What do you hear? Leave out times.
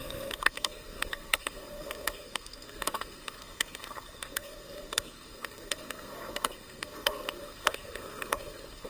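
Sperm whale echolocation clicks heard underwater.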